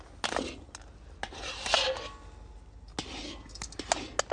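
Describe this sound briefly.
A long-handled metal scraper stirring and scraping thick carrot halwa around a large iron kadhai in repeated strokes, keeping it from sticking to the pan as it thickens. Light clinks of a knife on a steel plate are mixed in as dry fruit is sliced.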